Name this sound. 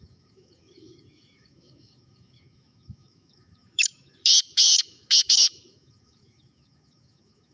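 francolin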